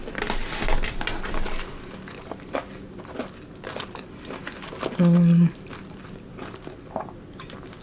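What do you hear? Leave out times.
A person eating fried chicken nuggets: close-up chewing with irregular crunches and small clicks throughout.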